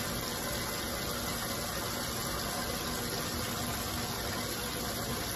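Steady, even hissing background noise with a faint low hum, unchanging throughout; no distinct events.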